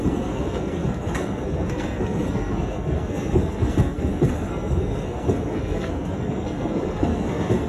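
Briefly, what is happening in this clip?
New York City subway car running at speed, heard from inside the car: a steady, loud rumble with the wheels clicking over rail joints now and then.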